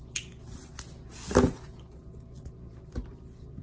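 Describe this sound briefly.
Scattered small clicks and taps from handling nail-care tools and a cardboard box at a table.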